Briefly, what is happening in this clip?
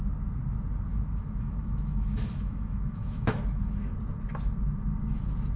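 Steady low rumble with a few light clicks and knocks on top.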